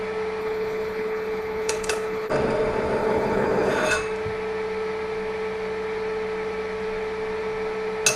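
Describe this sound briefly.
Small bench lapping machine's motor humming steadily.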